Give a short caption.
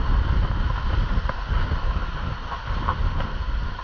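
Off-road vehicle driving on a rough gravel road: a low, steady rumble of engine and tyres, with wind on the microphone and a few sharp knocks from bumps.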